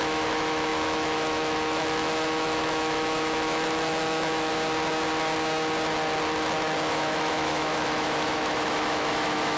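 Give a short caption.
Skywalker S800 flying wing's brushless electric motor and propeller heard from the onboard camera, running a steady whine at cruise throttle over a heavy rush of wind noise.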